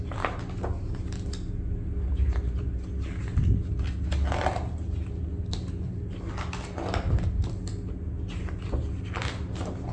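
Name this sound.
book pages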